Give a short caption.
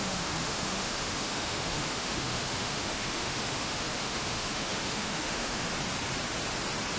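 Steady rushing of a muddy flash-flood torrent after a cloudburst, a dense unbroken hiss of fast water.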